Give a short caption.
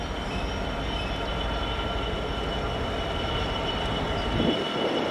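Freight train of loaded hopper wagons behind Class 66 diesel locomotives rolling slowly past on curved track, its wheels squealing in steady high tones over the rumble of the wagons.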